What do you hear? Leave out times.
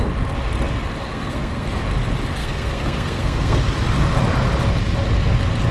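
Road and wind noise while riding a bicycle beside a road, with passing motor traffic.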